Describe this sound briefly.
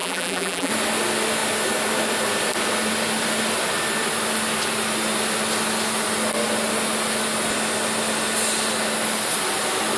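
Steady machine hum with a constant low tone and a hiss of workshop machinery, with a few faint clicks and knocks.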